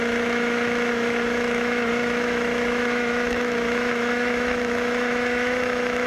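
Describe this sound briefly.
Electric motor and gear train of a Tamiya radio-controlled buggy whining as it drives, over a hiss of tyre and road noise.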